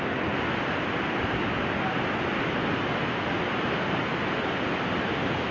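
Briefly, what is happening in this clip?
Fast, turbulent mountain stream rushing over rocks and boulders: a steady, even roar of white water.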